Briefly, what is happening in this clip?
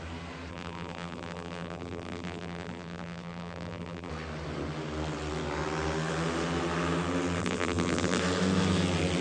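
Speedway bikes' 500cc single-cylinder methanol engines racing in a four-rider heat.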